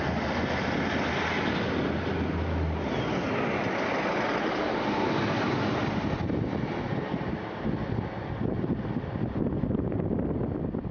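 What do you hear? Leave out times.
Northern Class 142 Pacer diesel railbus running along the platform, with the low rumble of its underfloor diesel engine and steady rail and wheel noise.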